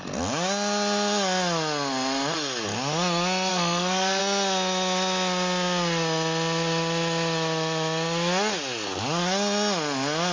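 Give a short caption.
Husqvarna 560 XP two-stroke chainsaw cutting wood at high revs. Its pitch dips and recovers again and again as the chain takes load.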